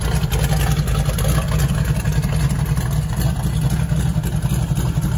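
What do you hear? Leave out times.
Ford flathead V8 engine running steadily at idle, a low, even exhaust sound with no revving.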